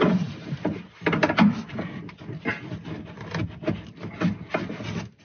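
Seat belt webbing and its metal hardware being worked through a plastic interior trim panel by hand: irregular rubbing and scraping with light knocks.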